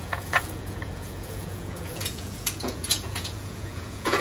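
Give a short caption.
Scattered light clinks of a metal spoon and porcelain crockery as a spoon is dipped into a cup of soup, over a low steady room hum.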